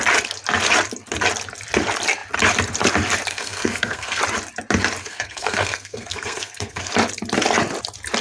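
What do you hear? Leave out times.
Raw fish pieces being rubbed and mixed with spice paste by hand in a plastic bowl: irregular wet squishing and slapping.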